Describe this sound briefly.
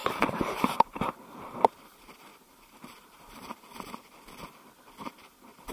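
Dry bracken and scrub crackling and scraping as a person pushes through dense undergrowth on foot, with irregular twig snaps and footfalls.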